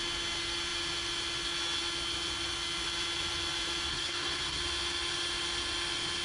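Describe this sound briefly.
Bosch GO Gen 3 cordless screwdriver running at no load, a steady whine from its motor and gearbox, spinning at about 320 RPM.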